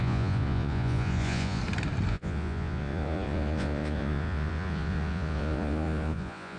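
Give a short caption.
Diesel engines of heavy earthmoving machinery running steadily, with a few sharp clanks and knocks.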